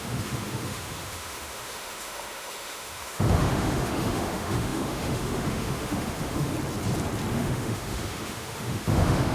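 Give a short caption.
Steady rain with thunder.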